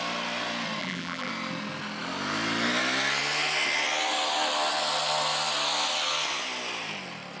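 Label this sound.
ATV engine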